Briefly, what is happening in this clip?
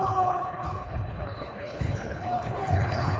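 Volleyball play in an echoing gym: sneakers squeaking on the hardwood court with the thud of the ball, and players and spectators shouting.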